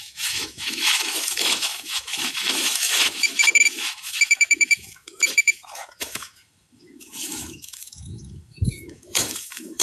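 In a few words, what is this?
digging tool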